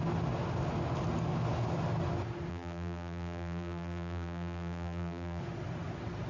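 Steady low machine hum with a faint steady tone over it, typical of kitchen equipment running. Its loudest low part drops away about two seconds in, and a quieter hum carries on.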